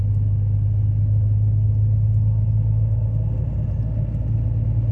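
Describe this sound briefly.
Motorcycle engine running at a steady cruise, with road and wind noise.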